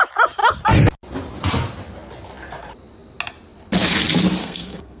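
Water spraying hard out of an open dishwasher, a loud hiss lasting about a second near the end. A person's voice is heard briefly at the start.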